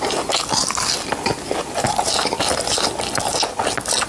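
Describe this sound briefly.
Close-miked biting and chewing of crispy fried cheese balls: a dense, irregular run of sharp crackly crunches.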